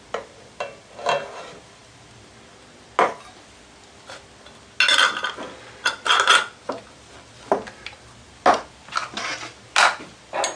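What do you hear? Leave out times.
Clatter of jam-jar filling: a metal ladle clinking against a stainless steel jam funnel, glass jars knocked down on a wooden table and a metal twist-off lid screwed on. A scattered series of separate clinks and knocks with short pauses between them.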